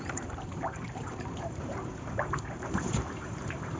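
Wet fishing net being hauled hand over hand over the side of a wooden boat, water dripping and splashing off the mesh with many small scattered taps, and one sharper knock about three seconds in.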